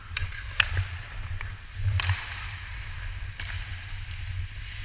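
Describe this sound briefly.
Ice hockey skates scraping and carving on the ice in swells.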